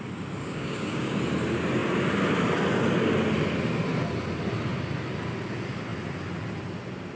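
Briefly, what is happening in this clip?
Diesel engine of a large coach bus pulling away and passing close.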